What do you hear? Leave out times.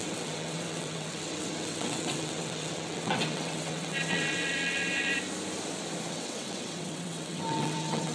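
Komatsu PC400 excavator's diesel engine running under load as the boom and bucket work, its pitch stepping up and down.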